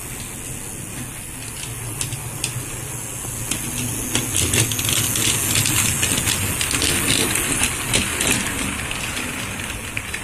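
Model railway train, a locomotive pulling passenger coaches, running on the track with a low motor hum and the wheels clicking over the rail joints. The clicking gets louder and busier about four and a half seconds in as the train passes close, then fades again.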